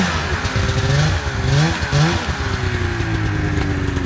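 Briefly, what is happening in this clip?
Two-stroke snowmobile engine revving in repeated throttle bursts, its pitch rising and falling with each one.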